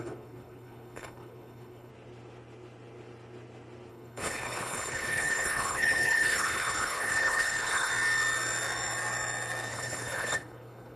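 Powermatic bandsaw running with a steady hum. From about four seconds in, the blade cuts through a sheet of dry erase board for about six seconds, a loud rasping cut with high ringing tones, and then the saw keeps running unloaded.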